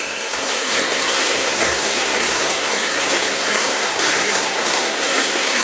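Electric hand mixer running steadily at speed, its beaters creaming soft butter with sugar and vanilla sugar in a bowl until slightly fluffy.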